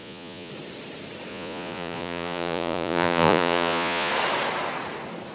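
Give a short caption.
Ocean surf.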